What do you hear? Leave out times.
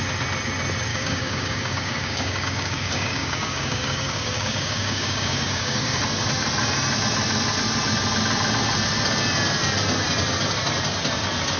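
Hardinge HLV-H toolroom lathe running, a steady machine hum and whine.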